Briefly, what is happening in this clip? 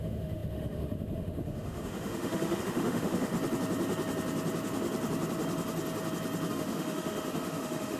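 UH-1 Huey helicopter in flight, heard from inside its open-doored cabin: continuous loud rotor and turbine noise. The character of the noise changes abruptly several times.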